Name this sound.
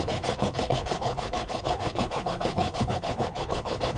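sanding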